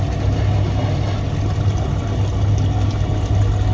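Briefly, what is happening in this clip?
Water pouring steadily into a shallow tank as an Alexandrine parakeet bathes and splashes in it, over a steady low hum.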